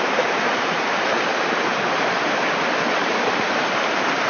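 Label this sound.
stream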